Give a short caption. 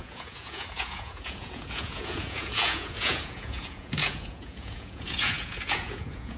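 Short crackling rips and rustles as Velcro straps on horse leg boots are pulled open and fastened, mixed with straw rustling underfoot.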